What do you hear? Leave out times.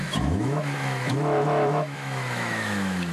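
2008 Honda Civic Si's four-cylinder engine through a straight-piped axle-back exhaust and K&N short-ram intake.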